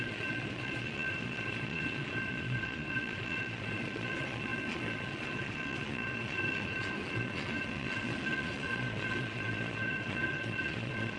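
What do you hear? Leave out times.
Double-stack intermodal train's container well cars rolling past: a steady rumble and clatter of steel wheels on the rails, with steady high-pitched ringing tones over it.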